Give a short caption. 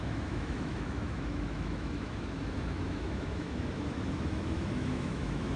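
Steady street noise of road traffic.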